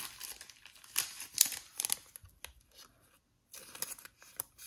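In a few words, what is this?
card sleeve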